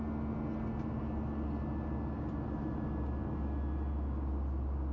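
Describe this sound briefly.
Airliner cabin noise in flight: the steady, loud rumble of a Boeing 737's jet engines and the rush of air past the fuselage.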